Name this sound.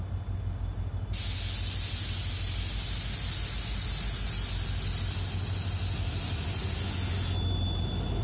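diesel locomotive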